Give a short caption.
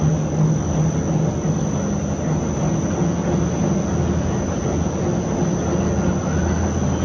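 A two-colour flexo printing machine running steadily, its rollers turning as the printed paper web winds onto the rewind roll, with a low hum and a thin, steady high-pitched whine.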